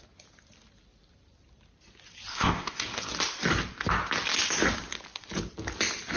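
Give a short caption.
Hands kneading, squishing and stretching a large lump of slime.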